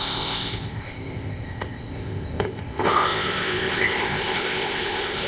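Power tool undoing the windshield mounting bolts on a motorcycle: a steady mechanical running sound that drops away for about two seconds from about half a second in, with a single sharp click shortly before it comes back.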